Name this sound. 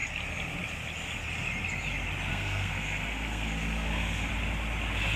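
engine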